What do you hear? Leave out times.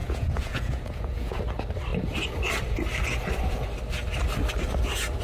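Two small dogs play-wrestling on a bed: faint rustling and scuffling on the bedding.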